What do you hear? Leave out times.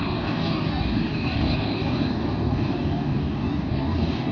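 Jet engines of a UPS Boeing 767-300 freighter on landing.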